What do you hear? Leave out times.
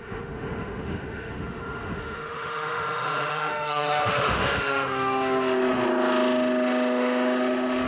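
Single-cylinder two-stroke petrol engine (DLE 30cc) of a radio-controlled Fw 190A model in flight, its pitch rising and falling as the plane manoeuvres.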